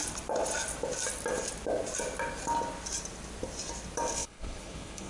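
Stainless steel bowl being scraped out with a spoon into a pressure cooker: scattered light metal clicks and scrapes, with a few brief ringing clinks of steel on steel and one sharper knock a little past the middle.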